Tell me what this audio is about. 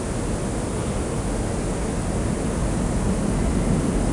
Subway Train Arriving to Station (NYC)
Sound of an NYC subway train arriving to station.
*If an MTA announcement is included in this recording, rights to use the announcement portion of this audio may need to be obtained from the MTA and clearance from the individual making the announcement.
departure, platform, underground, Spanish-announcement, train-station, ambiance, field-recording, subway-platform, New-York-City, subway-announcement, station, MTA, arrival, west-side, NYC, announcement, IRT, railway-station, train, metro, 1-train, transit, railway, departing, subway